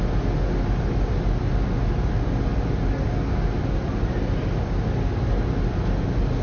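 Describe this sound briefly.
Steady, loud low drone of a fishing processor vessel's machinery on the trawl deck.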